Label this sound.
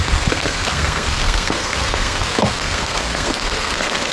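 rain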